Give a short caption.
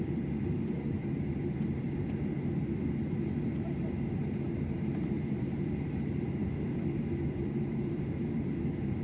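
Steady cabin noise of a jet airliner taxiing, its engines at idle and the cabin air running: a low, even hum with a faint high whine above it.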